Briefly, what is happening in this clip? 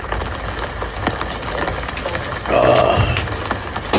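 A person drinking from a plastic water bottle: quiet swallowing and small crinkles of the thin plastic.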